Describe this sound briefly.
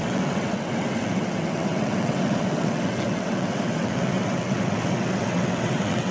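Single-engine floatplane's propeller engine running steadily, heard from inside the cabin during a landing on water.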